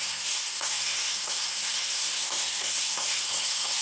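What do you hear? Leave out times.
Chopped tomatoes and onions sizzling in oil in a kadhai, a steady high hiss, while a spatula stirs them, scraping and tapping against the pan in frequent irregular clicks.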